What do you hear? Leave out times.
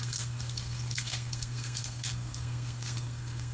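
Blue masking tape being peeled off the edges of a painting on paper, crackling and tearing in short bursts as strips come away, with the peeled tape crinkling as it is balled up in the fingers.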